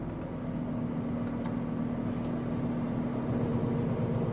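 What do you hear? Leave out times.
Scania P410 truck's diesel engine running on the road, its pitch shifting up and down several times, with road noise and a few brief rushing swells.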